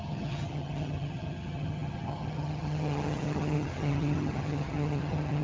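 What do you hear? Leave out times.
MTR Q-train electric metro train.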